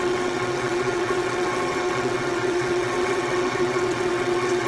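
Small electric motor of a countertop electric can opener running steadily with an even hum.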